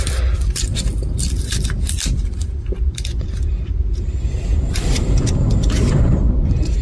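Old insulation wrap being pulled back from the cell block of a Metabo lithium-ion tool battery pack: scattered sharp clicks and snips over faint rustling.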